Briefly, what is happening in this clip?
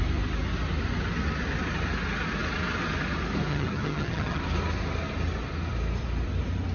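Motor vehicle road noise.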